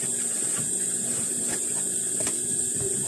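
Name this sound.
sewing machine motor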